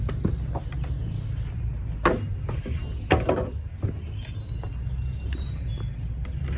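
Bamboo poles being handled and knocking against each other, with scattered light clicks and two louder knocks about two and three seconds in. Small birds chirp throughout.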